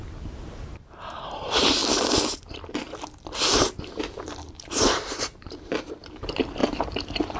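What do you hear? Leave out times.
Mukbang eating sounds.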